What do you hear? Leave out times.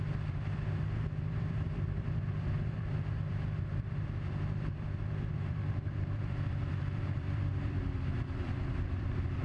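A vehicle engine running steadily while riding.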